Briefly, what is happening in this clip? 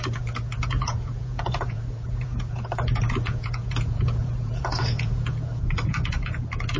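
Fast two-handed typing on a MAD 60 HE hall-effect (magnetic switch) keyboard with Magnetic Amber linear switches: a dense, irregular run of soft, slightly thocky keystrokes, like silent linear switches.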